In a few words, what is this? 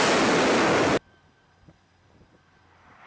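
jet engine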